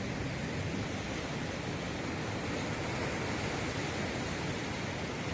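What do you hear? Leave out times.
Heavy Atlantic surf breaking and churning against a rocky shore.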